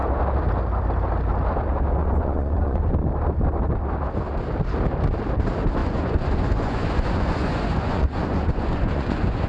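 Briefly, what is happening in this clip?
Wind buffeting an action camera mounted on the outside of a 1977 Jeep Cherokee, over the running of the Jeep as it drives a rough dirt track. There is a steady low rumble throughout.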